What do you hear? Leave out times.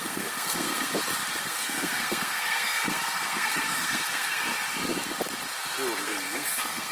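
Steam locomotive working a train away from the station, its exhaust and running noise under people talking nearby.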